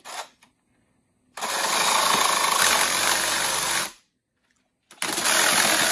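Cordless reciprocating saw cutting through a rolled-up roll of wire mesh. It runs for about two and a half seconds, stops for about a second, then starts cutting again.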